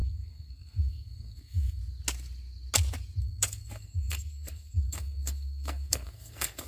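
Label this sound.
knocking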